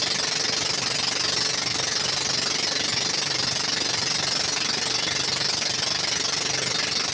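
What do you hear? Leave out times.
Outrigger bangka's engine running steadily at cruising speed, loud and unbroken, with a steady hiss of wind and water over it.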